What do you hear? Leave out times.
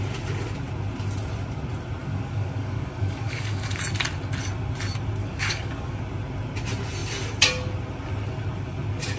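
Fried tapioca chips being stirred and tossed with chilli powder in a dish, with scattered clinks and scrapes against the dish over a steady low hum.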